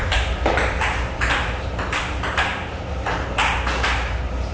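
Table tennis rally: the ping-pong ball clicking back and forth off paddles and the table, a hit about every half second, over a steady low hum.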